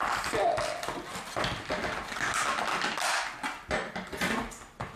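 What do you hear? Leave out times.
Cardboard and plastic toy packaging being handled and pulled apart by hand: irregular rustles and crinkles with sharp clicks and snaps.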